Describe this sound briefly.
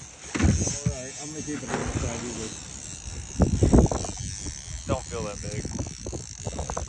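A fishing reel being cranked to bring in a hooked fish on a trolling line, with repeated short mechanical clicks. Wind buffets the microphone, and indistinct voices come and go.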